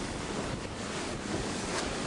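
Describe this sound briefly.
Strong, gusty wind blowing across the microphone, with choppy waves washing against a moored shrimp boat's hull and the dock: storm wind the day after a hurricane.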